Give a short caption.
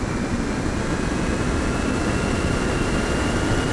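Electric motor and propeller of an E-flite Pitts model biplane, heard from a camera on board.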